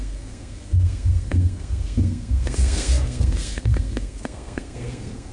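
Soft low thumps of hands and a paper tile on a tabletop, with a brief scraping hiss about two and a half seconds in as the tile is slid round, and a few faint clicks.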